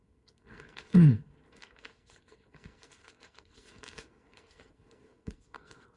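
Paper rustling and pages being handled, with scattered soft ticks. About a second in, a short low vocal sound falling in pitch, like a sigh or grunt, is the loudest thing.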